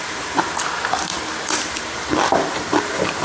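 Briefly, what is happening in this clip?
A person chewing and biting fried catfish with rice and raw vegetables, close to a clip-on microphone.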